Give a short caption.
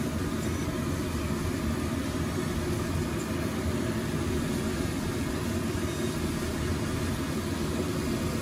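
Chicken pieces frying in oil and masala in a steel pot on raised heat, under a steady low rumble.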